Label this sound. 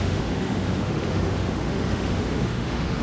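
wind and waves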